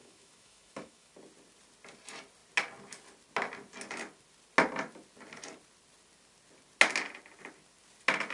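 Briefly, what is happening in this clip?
Small pebbles clicking and clattering against one another and the desk mat as a galah picks them up and drops them with its beak: scattered clusters of sharp knocks with short gaps between.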